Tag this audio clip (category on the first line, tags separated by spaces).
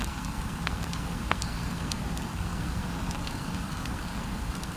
Soundscapes > Nature
alice-holt-forest natural-soundscape nature raspberry-pi soundscape